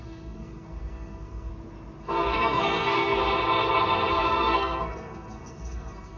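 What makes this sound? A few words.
train horn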